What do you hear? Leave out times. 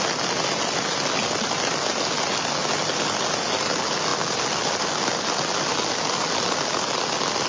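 Rain falling on a flooded street with floodwater running across it: a steady, even hiss, recorded on a phone.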